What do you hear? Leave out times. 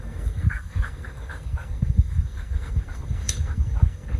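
Dog panting rapidly during play.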